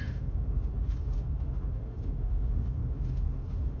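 Steady low rumble of a car's road and engine noise heard from inside the cabin while driving slowly.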